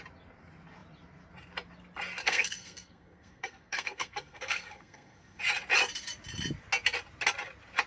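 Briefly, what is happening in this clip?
Steel wire rod being bent into stirrups on a homemade bender.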